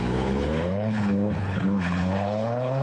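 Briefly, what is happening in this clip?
Toyota GR Yaris rally car's turbocharged three-cylinder engine accelerating hard through the gears, its pitch climbing and dropping with each shift as the car passes. The sound breaks off abruptly several times between passes.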